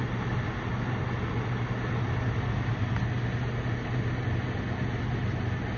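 A steady low machine hum with an even hiss over it.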